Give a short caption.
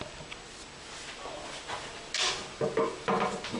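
Porcelain toilet tank lid being handled and set back on a Gerber Avalanche tank.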